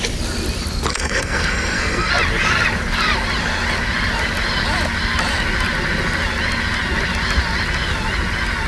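Birds calling, with a wavering pitch, and one sharp click a little under a second in.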